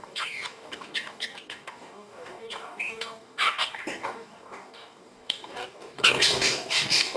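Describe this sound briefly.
Budgerigar chattering: a run of short chirps and warbles.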